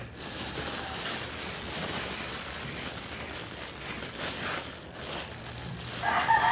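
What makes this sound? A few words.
rooster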